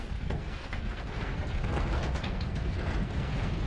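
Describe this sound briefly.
Wind buffeting a GoPro's microphone on a mountain bike ridden at speed.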